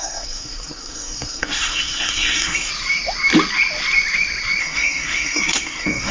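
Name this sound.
frog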